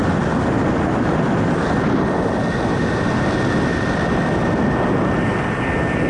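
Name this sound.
zip line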